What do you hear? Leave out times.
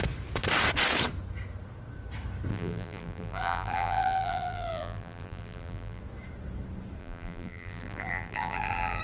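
Young kitten meowing: high, drawn-out meows that fall in pitch, about three in all.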